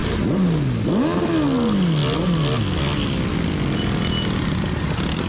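A vehicle engine revving: its pitch climbs sharply about half a second in, then falls away over about a second and a half, with a second, shorter drop around the middle, over a steady rushing noise of wind and road.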